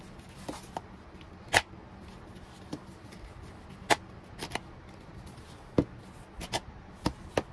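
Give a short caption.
Plastic Lenovo Thinkplus TH30 headphones being handled: irregular sharp clicks and taps, about a dozen, as the headband's metal slider is pulled out and the ear cups are moved, with soft rubbing in between.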